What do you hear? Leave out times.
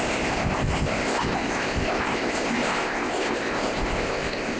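Floodwater rushing across a road: a steady watery wash mixed with wind noise on the microphone.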